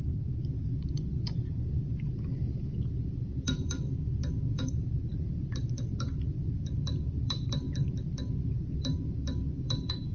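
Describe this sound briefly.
A metal temperature probe clinks and ticks against the inside of a glass beaker of water as the water is stirred. The clinks are light and scattered, in clusters, over a steady low hum.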